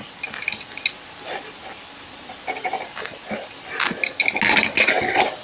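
Handling noise from a plastic toy airbrush tattoo kit: scattered clicks, knocks and rustles as its plastic parts are moved about. The sounds are quiet through the middle, with a louder cluster about four seconds in.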